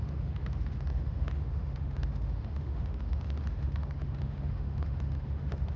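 Outdoor background noise: a steady low rumble with many faint, irregularly scattered ticks over it.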